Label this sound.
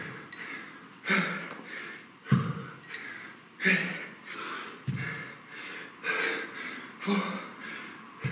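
breathing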